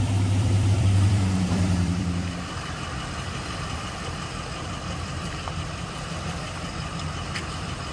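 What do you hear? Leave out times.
Ford pickup truck engine running close by with a steady deep hum.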